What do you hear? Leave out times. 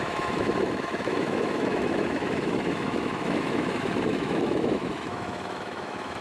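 Kubota ZT155 single-cylinder diesel engine on a two-wheel walking tractor, running steadily as it pulls its steel cage wheels through a flooded paddy field.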